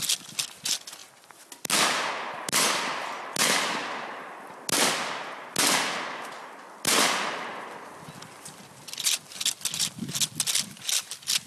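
Six handgun shots, each with a long echoing tail, fired about a second apart starting about one and a half seconds in. Before and after the shots, quick running footsteps on dirt.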